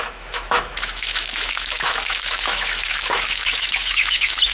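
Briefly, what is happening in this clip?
Birds chirping in short trills.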